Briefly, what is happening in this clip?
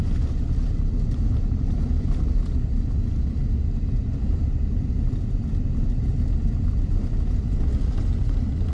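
Car driving along a road: a steady low rumble of road and engine noise, heard from inside the cabin.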